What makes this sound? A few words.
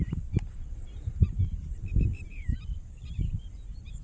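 fishing cast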